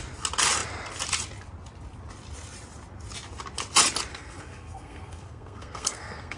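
Paper napkins rustling and crinkling in the hands, as scattered short crackles with one sharper crackle about four seconds in, over a low steady hum.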